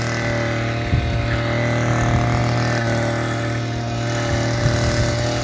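An engine idling steadily, an even hum that holds one pitch throughout.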